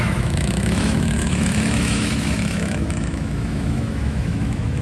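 Off-road vehicle engine running at high revs under load as it churns through a deep mud pit.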